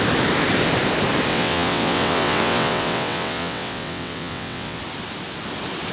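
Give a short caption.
Ocean surf breaking on a sandy beach.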